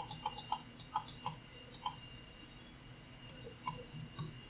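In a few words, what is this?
computer mouse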